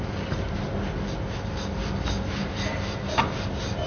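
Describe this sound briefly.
Wooden rolling pin rolling out naan dough on a marble rolling board: faint, evenly repeated rubbing strokes.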